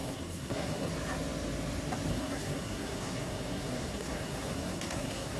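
A steady machine hum with two even tones comes in about half a second in. Metal tongs click against wire cooling racks at the start and again about four and a half seconds in.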